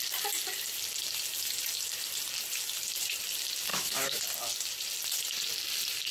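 Oil and ghee sizzling and crackling steadily in a kadai around dollops of freshly added ground masala paste and curry leaves, frying over high heat.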